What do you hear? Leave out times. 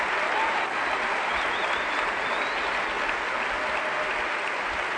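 Large theatre audience applauding steadily.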